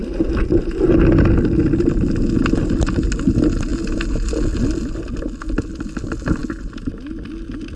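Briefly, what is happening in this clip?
Muffled underwater sound from a submerged camera: water moving and gurgling against the housing, with a steady low hum and many scattered sharp clicks and knocks.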